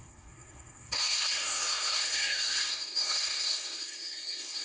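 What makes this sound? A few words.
power saw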